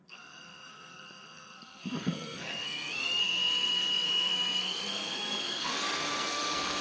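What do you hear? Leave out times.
Cordless drill on its low speed setting drilling a small safety-wire hole through a steel bolt held in a vise.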